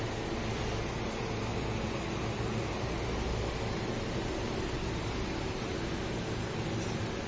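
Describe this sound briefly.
A running refrigeration unit's Kulthorn hermetic compressor and condenser fan: a steady whirr over a low hum.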